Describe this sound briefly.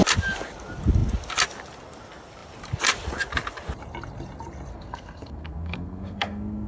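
Takeuchi TB250-2 mini excavator's diesel engine running with its hydraulics working, loud and steady, with abrupt shifts where shots change.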